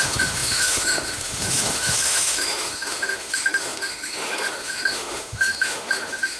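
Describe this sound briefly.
A small bell on a hunting dog rings steadily as the dog runs through the undergrowth.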